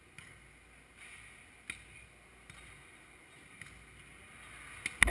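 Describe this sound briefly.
Beach volleyball play: a few faint ball contacts.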